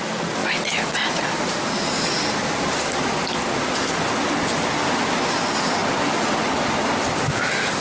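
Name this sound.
whispering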